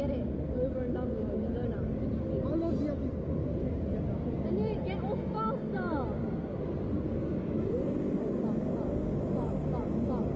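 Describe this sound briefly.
Steady wind rumbling on the camera microphone high up on a fairground ride, with indistinct voices of riders mixed in.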